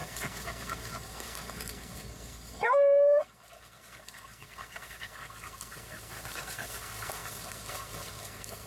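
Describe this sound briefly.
Beagles working scent.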